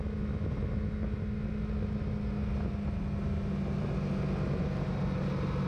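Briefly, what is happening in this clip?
Sport motorcycle engine running under way, with a constant rush of wind noise.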